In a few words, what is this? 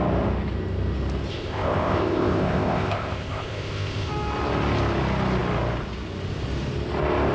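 heavy equipment engine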